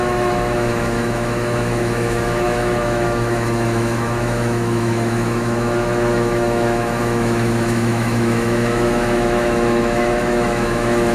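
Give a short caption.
A John Deere self-propelled forage harvester picking up and chopping grass alongside.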